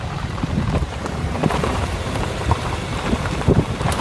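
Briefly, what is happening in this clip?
Wind buffeting the microphone of a phone filming from a moving car.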